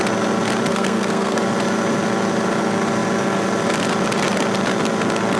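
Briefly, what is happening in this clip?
Drifter ultralight aircraft's two-stroke engine running steadily at cruise power in flight, its propeller drone holding one pitch throughout.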